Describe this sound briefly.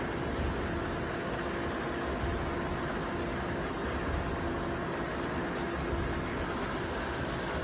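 Helicopter engine and rotor noise heard from the open cabin door while it hovers: a loud, steady drone.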